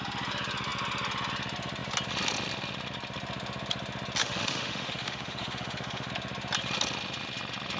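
Husqvarna 150BT backpack leaf blower's 50.2cc two-stroke engine idling steadily just after starting, with a few light knocks from handling the machine.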